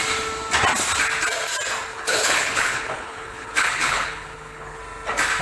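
Olimpia Chiodatrici T30 hydraulic pallet nailing machine working: about five sharp metallic bangs with bursts of hiss, one every second or so, over a steady hum.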